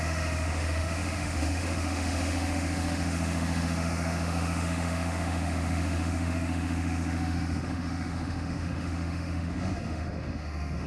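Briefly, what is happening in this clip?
John Deere 8000-series tractor's diesel engine running steadily under load while pulling a tillage implement.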